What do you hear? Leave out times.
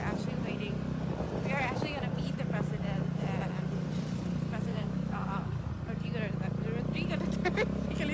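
Motorcycle engine running steadily while riding, heard from on the bike, under a person's voice.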